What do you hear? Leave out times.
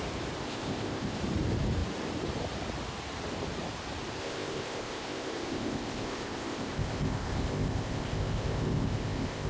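River whitewater rushing over falls and around boulders, a steady, loud wash of water noise.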